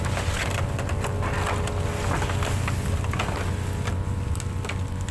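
Scattered, irregular light clicks and ticks over a low steady hum.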